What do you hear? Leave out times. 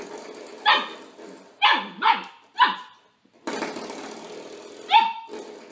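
Small dog barking over and over in short, high barks, in quick clusters of two to five with brief pauses between.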